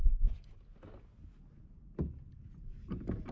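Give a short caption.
Handling noise on a kayak: irregular knocks, clicks and rubbing.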